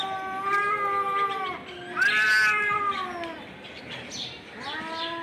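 Cat yowling: three long, drawn-out calls of one to two seconds each, the pitch bending slowly, with a short lull before the last one.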